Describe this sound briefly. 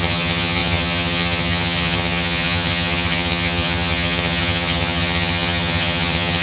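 Large band sawmill running steadily, its vertical blade cutting lengthwise through a teak log: a constant low hum under a steady higher hiss.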